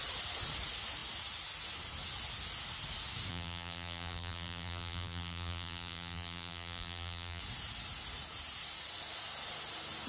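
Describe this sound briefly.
Airless paint sprayer with a 517 tip spraying a mist coat onto bare plaster ceiling.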